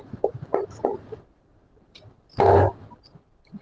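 A 2-litre plastic bottle being cut with a sharp knife: scattered clicks and crackles of the plastic in the first second or so, then one short, louder crunch about two and a half seconds in.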